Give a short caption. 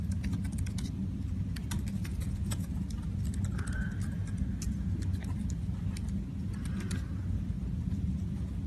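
Typing on laptop keyboards.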